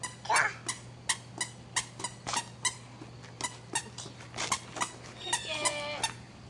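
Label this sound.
squeaky shoes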